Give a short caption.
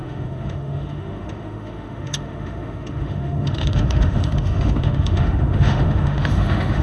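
Car pulling away and driving over cobblestones, heard from inside the cabin.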